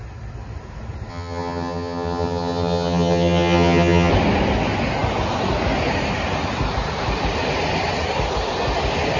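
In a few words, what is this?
train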